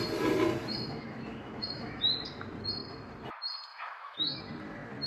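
A small bird chirping over and over, short high chirps about every two-thirds of a second, some dipping slightly in pitch. Beneath them runs a low rustling noise that stops briefly about three and a half seconds in.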